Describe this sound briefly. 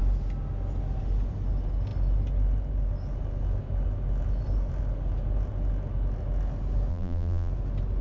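Inside the cab of a MAN TGX 470 truck on the move: its diesel engine and the road give a steady low rumble, with a faint whine that rises and falls in pitch and a few brief clicks.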